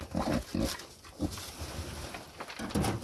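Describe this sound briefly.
A large woven plastic sack rustling and crackling as it is opened, pressed and shaken out on a wooden table, with a few pig grunts.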